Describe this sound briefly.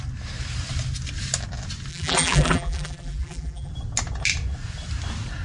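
Tool work on the 22 mm castle nut of a steering pitman arm.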